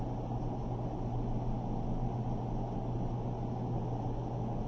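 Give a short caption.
Steady low electrical hum with hiss: the background noise of the recording setup.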